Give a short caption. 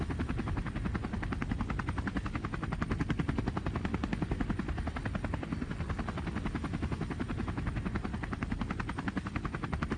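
Coast Guard helicopter heard from on board: a steady, dense low rumble of rotor and turbine with the rapid chop of the blades.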